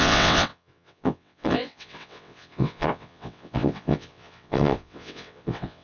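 Craftsman V20 cordless drill driving a pocket-hole screw in a short burst, then a string of wooden knocks and taps as plywood panels are handled, the loudest about three seconds in.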